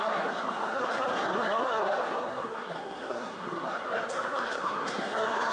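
Audience laughing throughout a hall, easing off in the middle and swelling again near the end.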